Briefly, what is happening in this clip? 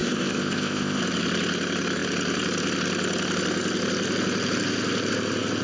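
Light tow plane's piston engine and propeller idling steadily.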